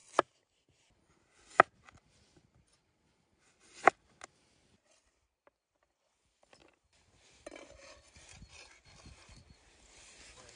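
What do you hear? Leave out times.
Chef's knife slicing raw potatoes on a wooden cutting board.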